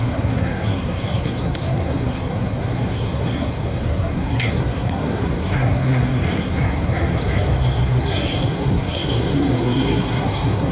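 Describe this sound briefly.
Birds chirping and calling outdoors in short, repeated high chirps.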